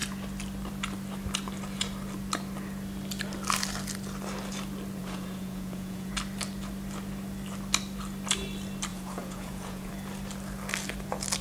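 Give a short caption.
Close-up chewing and crunching of crispy fried chicken, with many short sharp crunches and mouth clicks, over a steady low hum.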